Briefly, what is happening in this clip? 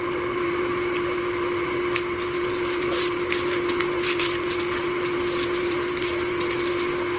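Hands dredging raw chicken tenders through egg wash and a dry breading mix on foam plates: light wet squishing with scattered clicks and crackles over a steady background hum.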